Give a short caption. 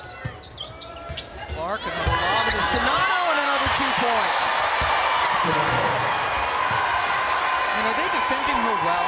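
Basketball dribbled on a hardwood arena court amid on-court game sounds.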